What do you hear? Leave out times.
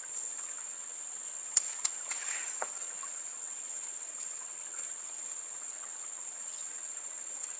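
Insects droning steadily at a high pitch in the open woods, with scattered small clicks and snaps from twigs and a small wood fire.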